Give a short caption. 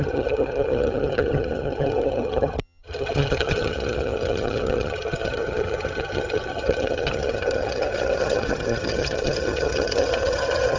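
Underwater sound picked up by the camera while snorkeling over a reef: a steady wash of water noise under a constant mechanical hum of several held tones.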